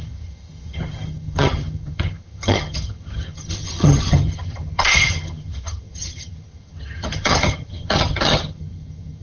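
Separate knocks and clatters of plastic pipes being handled in a ceramic kitchen sink while scouring powder is shaken onto them, the loudest knocks about three and a half and four and a half seconds in. A low steady hum runs underneath and stops shortly before the end.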